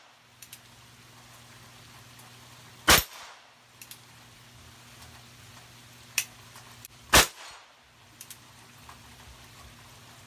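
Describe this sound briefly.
Ruger Wrangler single-action .22 LR revolver fired one shot at a time.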